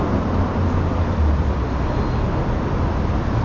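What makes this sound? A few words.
traffic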